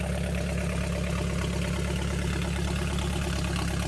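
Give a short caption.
Volvo Penta 3.0L GS marine inline four-cylinder engine idling steadily.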